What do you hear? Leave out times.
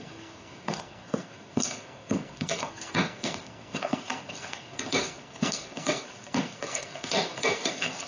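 Wheat-flour and egg cake batter being beaten with a metal utensil in a stainless steel bowl.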